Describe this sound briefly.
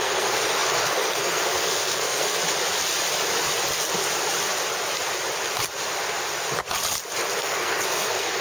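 Fast white water rushing steadily around an open canoe running a rapid.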